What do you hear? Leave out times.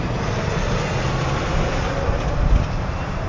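Road traffic at an intersection, with cars running and driving past, under a low wind rumble on the microphone.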